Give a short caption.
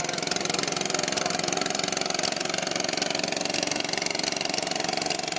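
A river boat's engine running steadily at an even speed, a constant hum with no change in pitch.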